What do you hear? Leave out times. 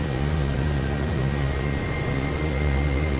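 Jet airliner heard from inside the cabin on landing approach: a steady drone of engines and rushing air.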